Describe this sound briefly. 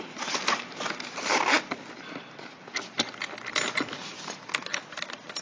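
Irregular metallic clicks, clinks and short scrapes as a silver seat post is pushed into a sprung scooter saddle's clamp and the clamp hardware is handled.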